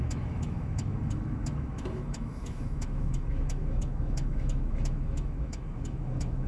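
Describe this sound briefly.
Turn-signal indicator clicking steadily inside a stopped car's cabin over a low engine and traffic rumble.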